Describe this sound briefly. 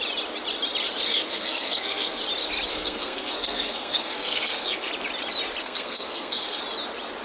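Birds chirping.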